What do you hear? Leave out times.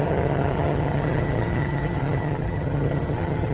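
Arctic Cat TRV 1000 XT quad's V-twin engine running steadily at low speed on a dirt trail, its pitch easing up and down a little with the throttle.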